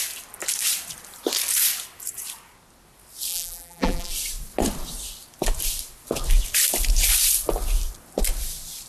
Sound effects > Human sounds and actions
slow walking on heels in the forest (stereo)
Walking at moderate speed in the forest Location: Poland Time: November 2025 Recorder: Zoom H6 - XYH-6 Mic Capsule
walk, heels, leaves, rustle, forest, stereo, field-recording